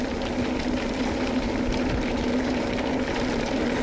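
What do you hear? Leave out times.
Bicycle rolling over a cobblestone road: the tyres rumble and the bike rattles continuously over the stones.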